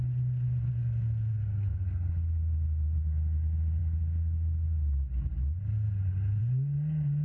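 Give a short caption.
Xenon racing car's engine heard from the cockpit at racing speed, its note climbing as the car accelerates and dropping sharply under braking into corners several times.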